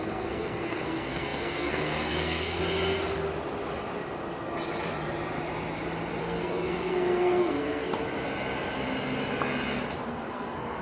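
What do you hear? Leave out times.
Tennis balls struck by rackets in a rally.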